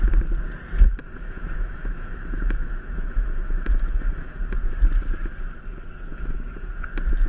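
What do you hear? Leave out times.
A mountain bike descending dirt singletrack fast: wind buffets the on-board camera microphone, with tyre noise on the dirt and frequent clicks and knocks as the bike rattles over bumps.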